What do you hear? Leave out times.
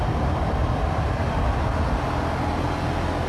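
ATV engine running while under way on a trail: a steady low drone that shifts in pitch a few times as the throttle changes.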